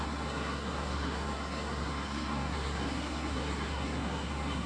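Motorboat engine running at a steady speed while the boat cruises: a constant low hum with a steady rushing noise over it.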